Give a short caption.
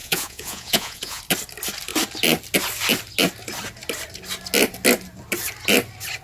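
Many short, sharp clicks scattered throughout.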